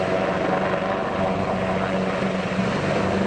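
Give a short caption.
AgustaWestland AW189 search-and-rescue helicopter's rotors and twin turbine engines running loudly, with a steady low rotor thrum and rapid blade chop, as it comes down low over grass and lands.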